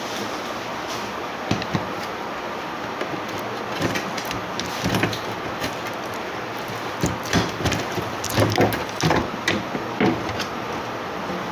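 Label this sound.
television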